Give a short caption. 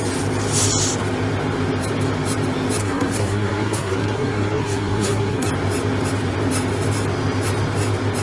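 Wooden pencil scratching on paper in many short, quick strokes while drawing, over a steady low hum.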